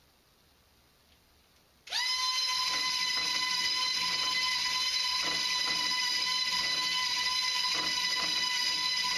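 The coaster car's small battery-driven propeller motor spins up with a quick rising whine about one and a half seconds in, then holds a steady, loud, high-pitched buzzing whine as the air-propelled car runs along the plastic track. Faint clicks come every couple of seconds over the whine.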